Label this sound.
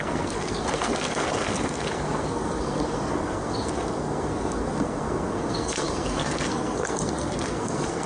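water splashing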